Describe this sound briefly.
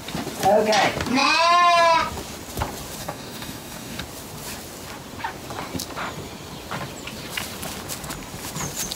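Zwartbles lambs bleating: about six separate wavering bleats.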